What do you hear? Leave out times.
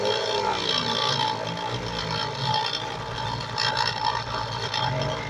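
Homemade mini CNC router engraving plywood: a small printer motor spins a teardrop Dremel cutter with a steady whine and cutting rasp, while the stepper motors hum in rising and falling pitches as the axes move.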